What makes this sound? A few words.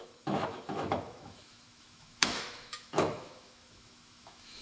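pliers, grinder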